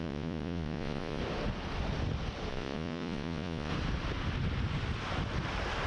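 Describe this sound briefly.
Strong wind gusting against the microphone, a loud steady rumble over the rush of ocean surf.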